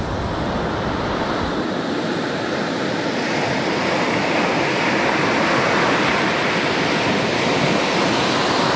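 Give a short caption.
Surf breaking on a sandy beach.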